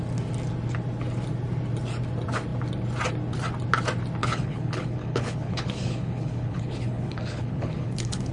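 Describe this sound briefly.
A metal fork scraping and clicking in a Chipotle burrito bowl as the last of the food is gathered up, with close-up chewing and mouth sounds, over a steady low hum.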